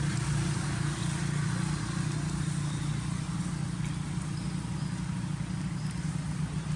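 Steady low engine hum, running evenly throughout.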